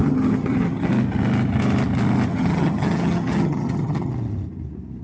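V8 engine swapped into a 1976 Toyota Corolla KE35, running loud and uneven, dropping off near the end. It is not yet running right, which the owners put down to an air flow sensor that is not the engine's own.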